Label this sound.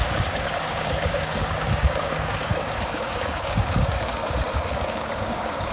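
stream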